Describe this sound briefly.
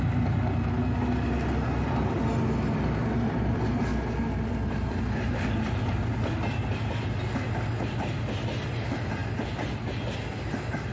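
2TE10L two-section diesel locomotive, with 10D100 two-stroke diesel engines, passing close by with its engines running loudly. Its train follows, wheels clicking rhythmically over the rail joints, with a thin high squeal in the later part, and the sound gradually fades as it moves off.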